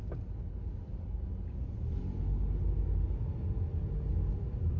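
A low, uneven rumble.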